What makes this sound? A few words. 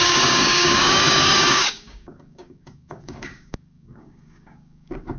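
drill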